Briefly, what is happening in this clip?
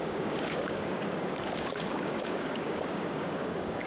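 Steady rush of a river flowing over a riffle.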